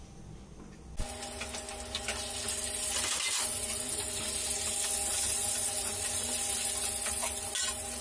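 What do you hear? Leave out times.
Katla fish pieces sizzling as they fry in hot oil in a kadai, over the steady hum of a kitchen chimney's exhaust fan.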